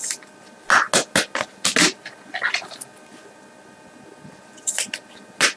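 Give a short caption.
Trading cards and their packaging being handled by hand.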